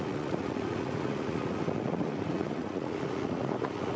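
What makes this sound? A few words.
boat engine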